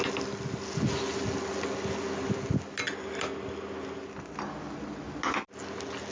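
A steady low buzzing hum under light kitchen noises: soft scraping and knocks as batter goes into a non-stick pan, a few sharp clicks about two and a half seconds in, and a louder knock near the end.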